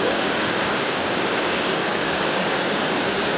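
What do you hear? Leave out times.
Steam locomotive.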